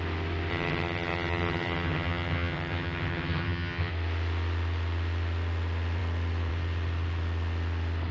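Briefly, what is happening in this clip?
Paramotor engine and propeller running steadily under climb power: a loud, unbroken deep drone with steady hum tones.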